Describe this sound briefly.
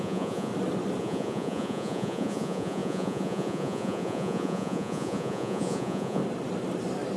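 Steady drone and hum of a Bombardier Dash 8 Q400 heard from inside its flight deck on the ground, even in level throughout, with a few faint clicks.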